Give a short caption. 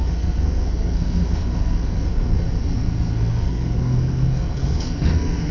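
Randen streetcar heard from inside the car while running along street track: a steady low rumble of wheels on rail and running gear.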